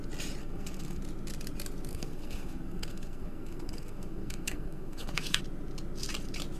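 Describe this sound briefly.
Scissors cutting around a stamped paper image on card stock: a scattering of short snips and soft paper rustling, over a low steady hum.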